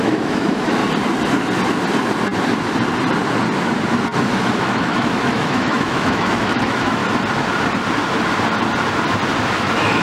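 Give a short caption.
R68A subway train pulling out of the station and running past, a steady rumble of motors and wheels on the rail.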